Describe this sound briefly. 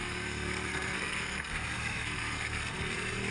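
Motorcycle engine running under load.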